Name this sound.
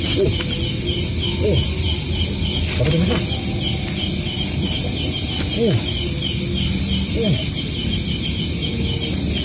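cricket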